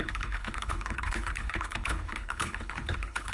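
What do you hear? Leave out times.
Akko 3087 RF mechanical keyboard with Akko V3 Cream Blue switches being typed on steadily, a quick stream of key clicks with a few short pauses. The sound is loud and sharp, mostly the keycaps striking the switches as they bottom out.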